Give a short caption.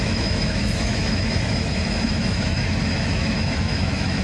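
Freight train passing close by.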